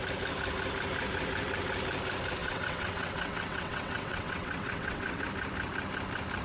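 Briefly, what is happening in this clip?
Dodge Journey V6 engine idling, with a fast, steady clicking tap from the top of the engine. The owner is pretty sure the tap comes from the rocker arm assemblies, whose rockers have shifted off their oil holes and run short of oil.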